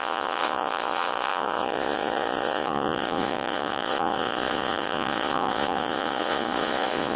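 Hand-held butane blowtorch running with a steady hiss while a wooden lead-loading paddle is worked over the softened body lead on the steel panel. The paddle knocks and scrapes several times, the sharpest about two and a half seconds in. The torch is keeping the lead soft while it is paddled into shape.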